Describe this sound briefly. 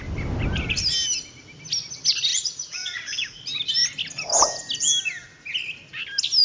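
Gray catbird singing a long, jumbled run of short, varied phrases, each one different, broken by brief pauses.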